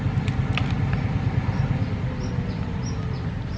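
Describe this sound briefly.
Small crabs being pulled apart by hand, their shells and legs giving a few sharp clicks over a steady low rumble.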